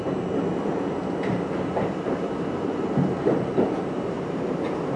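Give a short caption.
R32 subway train running along a station platform, heard from inside the front car.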